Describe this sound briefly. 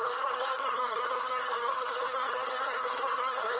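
Digital (DCC) sound decoder in a Bachmann OO-gauge Class 70 diesel model, playing a Class 70 engine sound through the model's small speakers as it runs.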